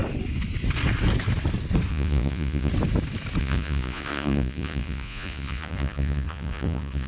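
Wind rushing over the microphone of a Kona Process 153 full-suspension mountain bike descending a dirt trail, with constant rattling and knocking from the bike and tyres over rough ground.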